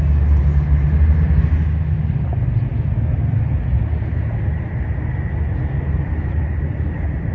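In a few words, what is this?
rumble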